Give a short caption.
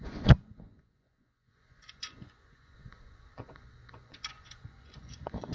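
Metal hand tools clicking and clinking on a Detroit DD15's valvetrain during a valve and engine-brake lash adjustment: irregular sharp clicks and knocks.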